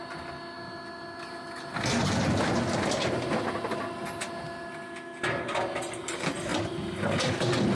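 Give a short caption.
Hydraulic garbage compactor running with a steady hum as its ram pushes into a wooden dresser, the wood cracking and splintering now and then.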